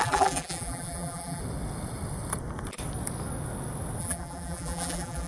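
Dry leaf litter crackling in a quick run of sharp clicks for about a second, then only a steady faint outdoor hiss.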